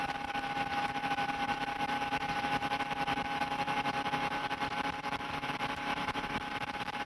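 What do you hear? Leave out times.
The MerCruiser 5.7-litre V8 sterndrive engine of a 1999 Maxum 2100 SR bowrider running under way, over a rush of water and wind.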